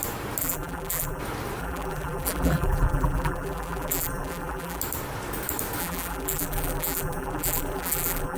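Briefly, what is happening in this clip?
Computer mouse clicking.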